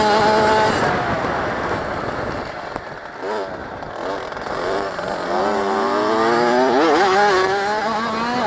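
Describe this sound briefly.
Dirt bike engine being ridden hard, revving up with rising pitch and dropping off again several times as the throttle is opened and closed.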